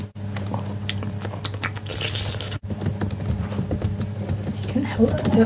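Typing on a laptop keyboard: a run of quick, irregular key clicks over a steady low electrical hum, broken twice by a brief gap.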